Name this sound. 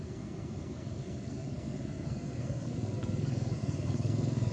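road traffic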